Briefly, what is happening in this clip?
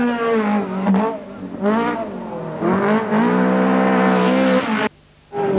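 Racing car engine at high revs.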